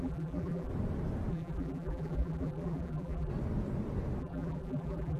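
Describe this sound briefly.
Steady drone of aircraft engines and rushing air heard from inside the cockpit of a large plane in flight, even and unchanging, mostly low in pitch.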